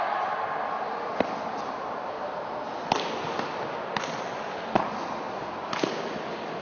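About nine sharp slaps at irregular spacing from a kung fu form: the palm striking the foot on kicks and hand strikes, over the steady hubbub of a large hall.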